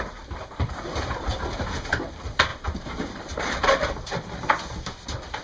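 A flock of East Friesian ewes crowding and milling in a wooden barn pen: irregular knocks and shuffling from hooves and bodies against the boards, with animal calls among them.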